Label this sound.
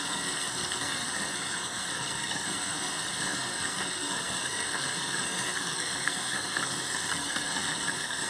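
pin scraping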